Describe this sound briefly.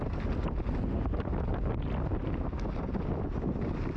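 Wind buffeting the camera microphone over the rattle and knocking of a downhill mountain bike rolling fast over dirt and gravel, with tyre noise and many small knocks from the bike throughout.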